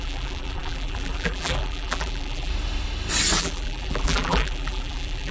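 Sliding-blade paper trimmer cutting a piece of cardstock: the blade carriage is pushed down the rail with a short rasp about three and a half seconds in. A few light clicks and taps come from the card and trimmer being handled.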